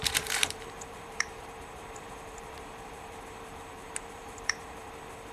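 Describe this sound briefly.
A few light, scattered clicks and taps.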